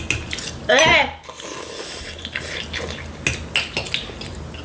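Metal forks clicking and scraping against bowls as noodles are eaten, with a short sliding vocal sound about a second in.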